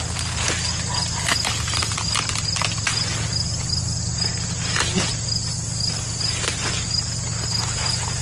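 Dog rustling and crackling a fallen corn leaf in grass, with scattered sharp snaps and steps, over a steady pulsing chirp of field insects.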